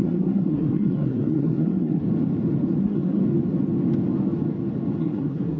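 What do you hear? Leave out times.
Cabin noise of a Boeing 767-300ER on its landing rollout.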